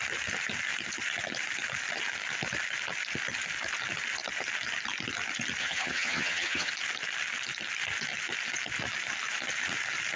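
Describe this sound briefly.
Steady rain falling, a dense patter of drops close to the microphone.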